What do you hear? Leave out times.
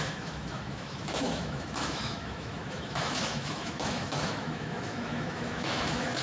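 Boxing gloves smacking against gloves, headgear and body during a sparring exchange: about a dozen sharp smacks in quick clusters of two or three, irregularly spaced.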